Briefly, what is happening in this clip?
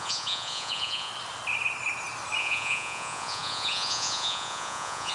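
Steady background noise with scattered short, high chirps and whistles that sound like birdsong.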